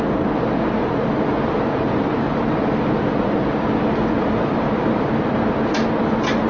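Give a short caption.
Steady mechanical rumble and noise.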